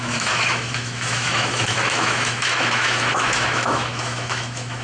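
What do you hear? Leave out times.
A large paper chart rustling and crackling in bursts as it is handled and pressed up against a wall, with a few sharp knocks, over a steady low hum.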